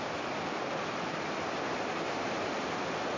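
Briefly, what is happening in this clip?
Ocean surf.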